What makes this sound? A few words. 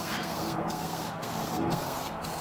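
spray can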